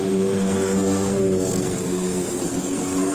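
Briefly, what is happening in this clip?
Petrol walk-behind rotary lawn mower engine running steadily while cutting grass.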